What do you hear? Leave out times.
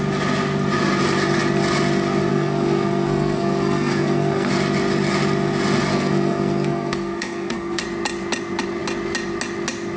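Hand hammer striking red-hot steel tong reins on an anvil to draw them thinner.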